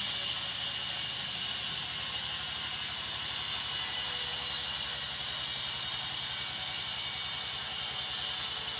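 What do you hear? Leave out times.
Large vertical band saw ripping a log lengthwise. It makes a loud, steady high hiss of the blade cutting through the wood over a low hum from the drive.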